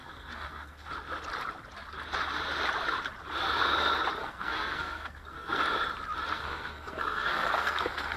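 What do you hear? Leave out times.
Small sea waves washing and splashing against shore rocks in uneven surges.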